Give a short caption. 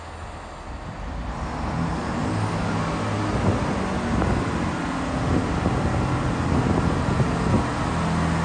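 Class 165 diesel multiple unit pulling out of the station.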